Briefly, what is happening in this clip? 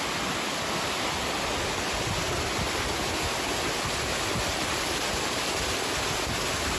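Brandenberger Ache, a fast Alpine river, rushing over rocks in rapids: a steady wash of water noise.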